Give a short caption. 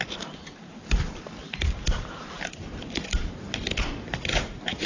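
Hoof knife paring dry horn from a horse's sole.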